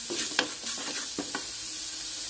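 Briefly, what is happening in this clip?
Wooden spatula scraping and stirring sautéed button mushrooms and flour in a metal pot over a steady frying sizzle.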